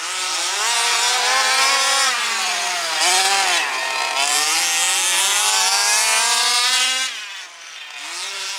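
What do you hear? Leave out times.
Two gas-powered large-scale RC race cars with small two-stroke engines, revving up and easing off through the turns as they lap.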